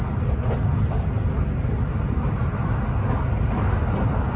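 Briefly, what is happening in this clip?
Kintetsu 80000 series "Hinotori" limited express train running at speed, heard from inside the passenger cabin: a steady low rumble of wheels on rail, with a few faint clicks.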